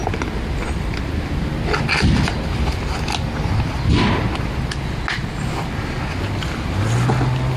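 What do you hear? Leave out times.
Hand tools being handled at a wooden chopping block: scattered light clicks and knocks.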